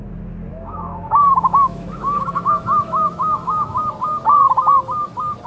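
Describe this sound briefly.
Zebra dove (perkutut) cooing.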